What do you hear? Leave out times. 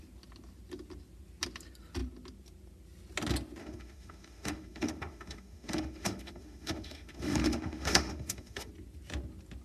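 Scattered light clicks and taps of hands handling a plastic drain adapter and tightening a metal hose clamp with a screwdriver, over a low steady hum.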